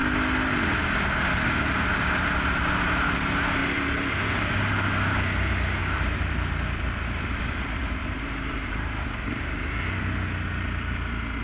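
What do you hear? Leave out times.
Ducati 916's V-twin engine under way.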